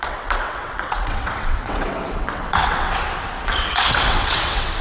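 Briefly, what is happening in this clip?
Table tennis ball clicking sharply and repeatedly off the paddles and the table, in irregular runs of hits.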